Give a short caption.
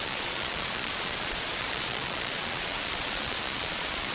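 Loud, even static hiss that does not change at all.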